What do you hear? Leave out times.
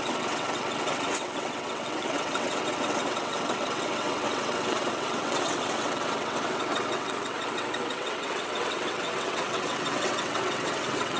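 Small engine-driven jaw crusher running steadily while dump rock is fed in and crushed for samples.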